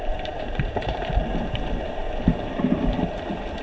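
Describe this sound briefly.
Underwater reef ambience: constant fine crackling with scattered sharp clicks over a low rush of water.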